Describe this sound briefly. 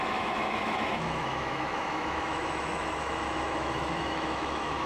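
Radio-controlled scale model vehicles running, with a steady motor whine.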